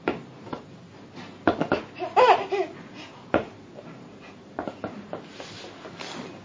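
Baby squealing and laughing with a high, rising-and-falling pitch about two and a half seconds in, between a few short knocks and taps from a rubber play ball being batted and caught.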